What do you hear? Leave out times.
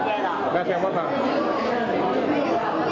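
Several people talking at once: loud, overlapping chatter with no single voice standing out.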